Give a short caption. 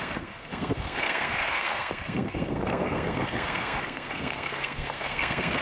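Wind rushing over the microphone of a camera carried by a moving skier, gusting with brief lulls, mixed with the hiss of skis sliding over packed snow.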